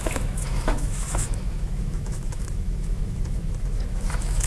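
A few light clicks, then a pen writing on notebook paper, a faint scratching.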